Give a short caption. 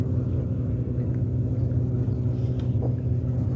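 A steady low motor drone runs throughout.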